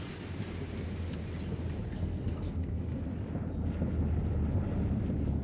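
Twin-engine propeller airplane with radial engines taxiing, its engines giving a steady low rumble that grows a little louder in the second half as it comes closer.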